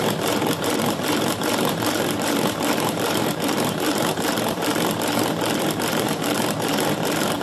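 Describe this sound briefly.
Tupperware Saetta Chef hand-cranked whisk being turned fast as it whips egg whites: its plastic gears give a loud, even, whirring rattle of rapid clicks.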